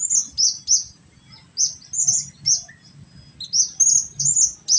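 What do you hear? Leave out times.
Blue-crowned hanging parrots (serindit) calling: short, sharp, high-pitched chirps in quick clusters, repeated throughout, over a steady high insect drone.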